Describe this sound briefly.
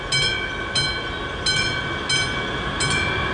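Level-crossing bell of the classic type ringing in regular, evenly spaced strokes.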